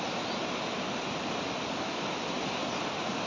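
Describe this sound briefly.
Steady rushing of water pouring out of a dam's open spillway gates and churning down the river rapids below.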